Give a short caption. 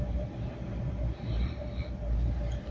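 Steady rumble and running noise inside a moving train carriage.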